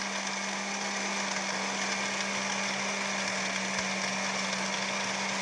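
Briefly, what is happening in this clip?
Oster countertop blender running steadily at one speed while blending achiote paste with lime juice and water: a constant motor hum under the rushing churn of the liquid in the jar.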